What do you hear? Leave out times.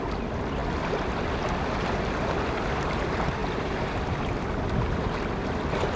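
Wind buffeting the microphone over the steady wash of sea waves.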